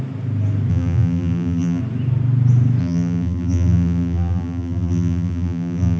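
Small birds giving short, high chirps, about a dozen scattered irregularly, over a steady low rumble.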